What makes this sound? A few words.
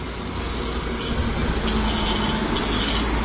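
engine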